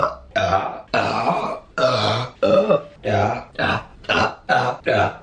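A woman burping again and again in a quick series of short, loud burps, about two a second.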